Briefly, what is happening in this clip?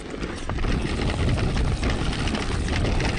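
Orbea Rise e-mountain bike rolling down a loose, rocky trail: tyres crunching over stones and the bike rattling and knocking over bumps, over a continuous low rumble.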